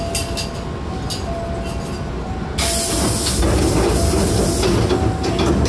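Hankyu train's sliding doors closing: a sudden loud hiss of air starts about two seconds in, with rumbling and knocks as the doors slide shut, and it stops just before the end. Under it, a quiet two-note tone repeats throughout.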